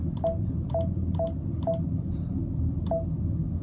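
Touchscreen key beeps from a Brother Luminaire sewing and embroidery machine: five short, identical beeps, four in quick succession and one more about three seconds in, each marking a tap on the rotate button.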